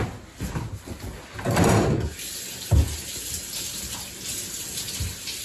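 Kitchen faucet running steadily into the sink, a continuous even hiss. A clunk comes about two seconds in and a dull thump about a second later.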